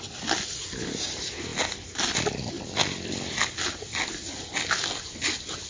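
Horse grazing at close range, tearing and chewing grass in a run of irregular crunches and clicks.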